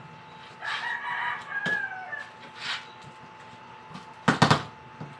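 A rooster crows once, starting about half a second in, with a long call of about a second and a half. Sharp clicks from a cardboard box being handled come through, and two quick loud cracks a little over a second before the end are the loudest sounds.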